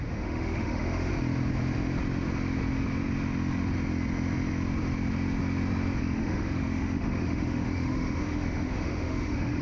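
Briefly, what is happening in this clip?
Honda dirt bike's single-cylinder engine running at steady riding revs under the rider, with only small rises and falls in pitch.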